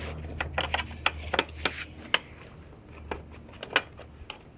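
Irregular small clicks and scrapes of a hand working a mounting screw into place in a tight spot under a car's front end, with a knit sleeve rubbing against the microphone.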